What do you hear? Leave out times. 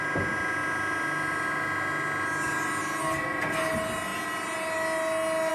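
CNC press brake running, a steady machine hum with several constant whining tones.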